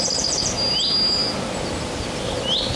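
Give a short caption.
Birds calling in open countryside.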